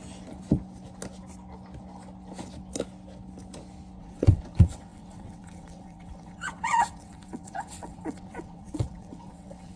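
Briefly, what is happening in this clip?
Two-week-old puppies whimpering and squeaking in a litter.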